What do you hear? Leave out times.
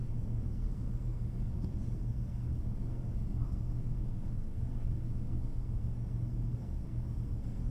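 Steady low hum of room and recording noise, with a few brief faint clicks and short rustling noises scattered through it.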